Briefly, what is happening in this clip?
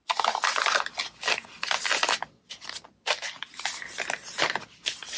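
Paper rustling and crinkling as banknotes are handled and a paper envelope is folded and sealed, in dense stretches with a short pause. It thins out to scattered crinkles.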